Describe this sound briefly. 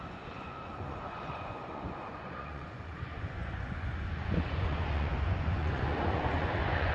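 Boeing 737 jet engines running on the runway.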